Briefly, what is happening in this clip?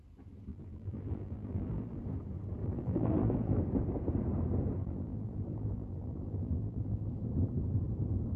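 Thunder rumbling over steady rain.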